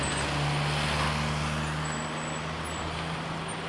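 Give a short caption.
Street traffic noise: cars driving along a town street.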